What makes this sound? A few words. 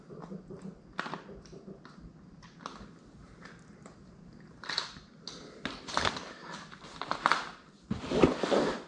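camera clamp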